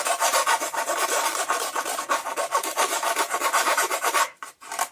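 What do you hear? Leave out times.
A hand file rasping with fast, continuous strokes around the edge of a freshly drilled hole in a fiberglass outboard motor hood, cleaning up the opening.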